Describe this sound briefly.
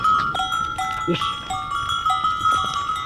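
Bells on walking cattle ringing and clanking unevenly as the herd moves.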